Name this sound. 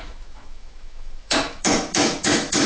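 hammer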